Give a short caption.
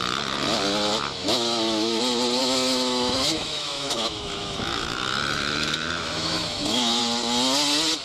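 KTM 125 two-stroke motocross bike's engine, heard from a camera on the bike, revving up through the gears and dropping off again and again as it is ridden around the track, over a steady rushing noise.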